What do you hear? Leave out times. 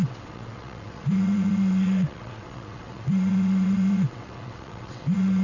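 iPhone vibrating with an incoming call.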